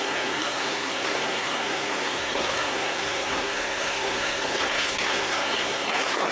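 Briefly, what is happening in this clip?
Steady rushing and splashing of water churning into a fishing pond.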